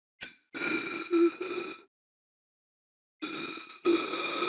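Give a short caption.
A person gasping for air.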